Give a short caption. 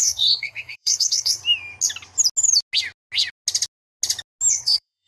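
Male tledekan gunung, a Cyornis blue flycatcher, singing without pause: a fast, varied stream of high whistled phrases, up-and-down sweeping notes and quick trills.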